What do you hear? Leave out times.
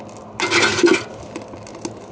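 Small wood fire crackling inside a homemade beer-can wood stove, with scattered sharp snaps and pops.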